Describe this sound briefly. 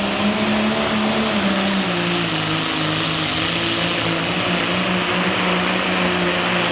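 Turbocharged diesel pulling tractor running flat out under load as it pulls the sled.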